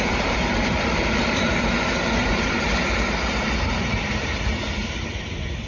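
Polish EN57 and EN71 electric multiple units running past on the line: a steady noise of wheels on rail, which fades over the last second or two as the final car goes by.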